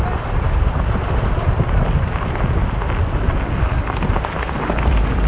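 Bicycle rolling over a packed snow and slush path: wind rumbling on the microphone, with a steady fine crackle of the tyres on the snow.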